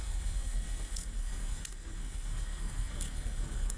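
Dry tamarind pods being cracked and peeled by hand: four short, crisp snaps of brittle shell over a steady low rumble.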